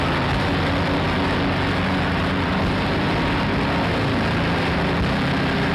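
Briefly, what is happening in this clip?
Heavy engines running steadily with a low drone, under a loud, dense hiss that does not let up.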